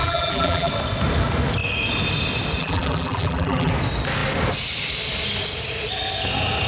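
Indoor basketball game in a sports hall: the ball bouncing as it is dribbled up court, with many short high sneaker squeaks on the floor and players' footsteps echoing in the hall.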